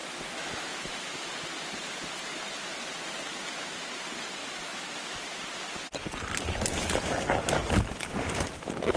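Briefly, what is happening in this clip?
Steady rain falling on the forest leaves, an even hiss.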